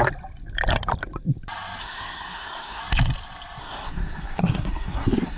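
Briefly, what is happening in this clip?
Underwater sound picked up through a camera housing: water rushing and bubbles gurgling, with scattered sharp clicks and knocks.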